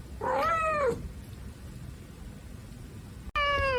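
Domestic cat meowing twice: a rising-then-falling meow under a second long about half a second in, and a shorter, falling meow near the end.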